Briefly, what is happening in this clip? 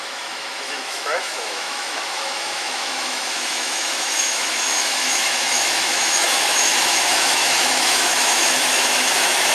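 Diesel-electric rail motor RM58 running into the station and rolling past close by, its engine and wheels on the rails growing louder as it nears.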